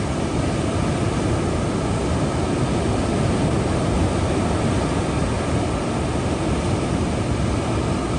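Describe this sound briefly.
Ocean surf breaking and washing onto a sandy beach.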